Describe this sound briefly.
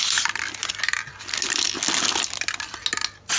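Aerosol can of gold enamel spray paint hissing in two long sprays.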